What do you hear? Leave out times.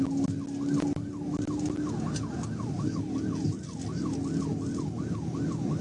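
Police car siren in a rapid yelp.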